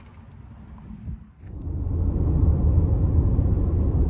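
Car cabin road noise at highway speed, a steady low rumble of engine and tyres. It comes in about two seconds in, after a short stretch of quiet outdoor ambience.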